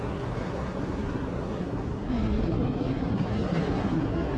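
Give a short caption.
Surf breaking and washing on a sandy beach, with wind buffeting the microphone.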